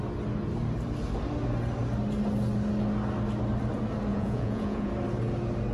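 Subway station ambience: a steady low mechanical hum with a few held low tones, one of which grows stronger about one and a half seconds in.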